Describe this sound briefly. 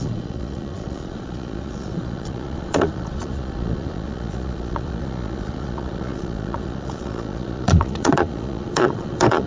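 Scattered sharp clicks and taps from a plastic vent-clip magnetic phone mount being handled and a phone being set onto it.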